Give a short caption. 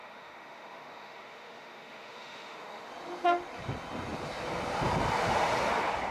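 A Class 150 Sprinter diesel multiple unit approaches and passes.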